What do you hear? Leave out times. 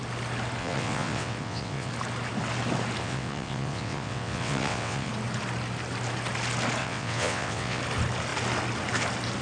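Small waves lapping and splashing at the water's edge in a light breeze, with wind noise and a steady low hum underneath.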